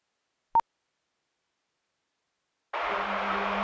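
A single short, pure beep under a second in, then silence; about three seconds in, a steady arena crowd din starts suddenly.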